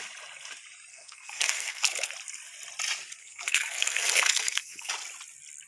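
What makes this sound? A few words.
water splashing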